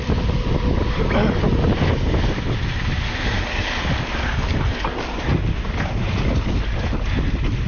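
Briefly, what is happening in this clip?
Heavy wind buffeting an action camera's microphone on a mountain bike at speed, with tyres running over sandy dirt and scattered knocks and rattles from the bike over bumps.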